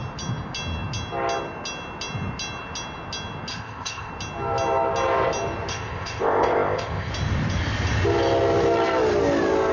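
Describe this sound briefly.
Amtrak passenger train's horn sounding for a grade crossing.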